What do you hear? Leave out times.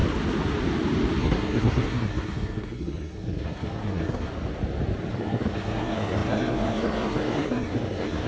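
Small sea waves washing in and breaking at the shoreline.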